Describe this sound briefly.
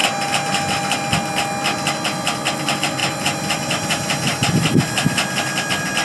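Dump trailer's electric-hydraulic pump running steadily as the bed tips up and the load of leaves slides out: a steady whine with fast, even ticking.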